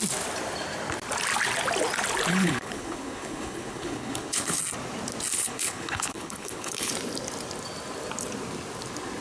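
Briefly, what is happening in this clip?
Wet mud and shallow water being stirred.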